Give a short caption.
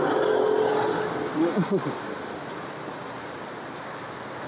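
A motor vehicle passes by.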